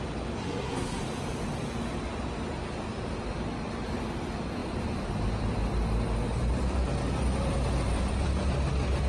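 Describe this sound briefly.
City buses running and pulling past, a steady engine rumble with traffic noise.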